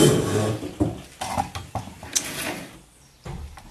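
Domestic sewing machine stitching bias binding onto cotton fabric in short, irregular runs, loudest in the first second, with separate mechanical knocks after.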